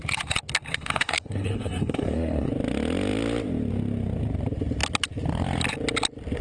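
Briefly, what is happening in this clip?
Single-cylinder four-stroke sport quad engines running along a trail, the nearer one rising and falling with the throttle.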